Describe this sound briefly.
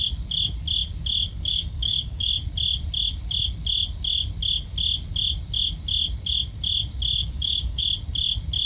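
A cricket chirping steadily.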